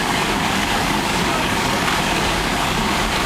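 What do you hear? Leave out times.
Steady noise of a vehicle's engine and tyres heard from inside the cab as it drives down an underground mine tunnel.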